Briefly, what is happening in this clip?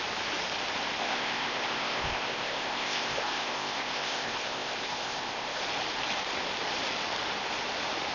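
Steady rushing of water flowing from a spring-fed stream, with a few faint ticks.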